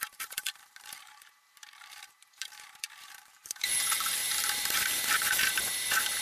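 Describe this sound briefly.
Rapid, irregular clicking and clattering of small objects being handled.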